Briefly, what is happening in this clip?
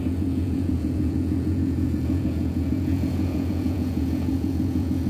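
Steady low drone of a tugboat's diesel engines, heard from on deck while under way.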